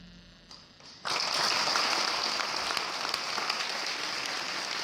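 The last notes of an acoustic guitar and double bass die away. About a second in, an audience breaks into applause that carries on steadily.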